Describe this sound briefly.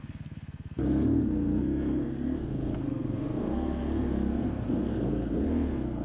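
Dirt bike engine running on an off-road trail, its revs rising and falling as the throttle is worked.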